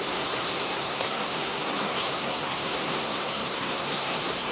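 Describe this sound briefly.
Steady rain falling, an even, unbroken wash of sound that holds the same level throughout.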